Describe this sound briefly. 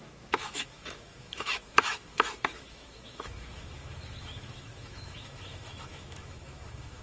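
Kitchen knife cutting aloe vera leaf and dicing its gel on a wooden cutting board.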